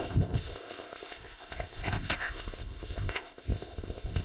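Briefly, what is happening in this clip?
A metal blade scraping and clicking against a round metal griddle sheet, a few short strokes.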